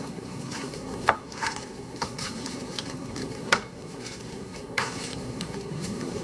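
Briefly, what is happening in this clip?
Hands turning raw, seasoned chicken pieces in a metal baking pan: soft wet handling, with a few sharp knocks of pieces against the pan.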